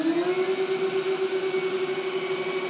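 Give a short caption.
Four 70mm electric ducted fans on a large RC 747 model spooling up together as the throttle opens for takeoff.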